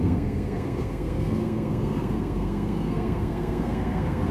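Diesel engine of a large intercity bus running at low speed, a steady low rumble.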